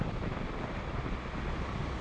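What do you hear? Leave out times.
Wind rushing hard over the camera microphone on a moving motorcycle.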